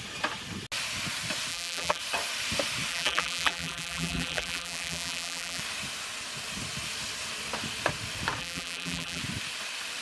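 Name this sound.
stir-frying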